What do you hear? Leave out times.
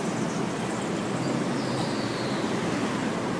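Steady hum of town street traffic, an even low rumble with no single passing vehicle standing out.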